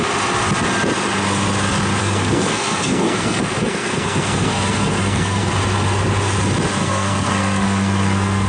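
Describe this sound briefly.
Kubota DC-70 rice combine harvester running steadily in the field: a steady low engine hum under the noise of its working machinery.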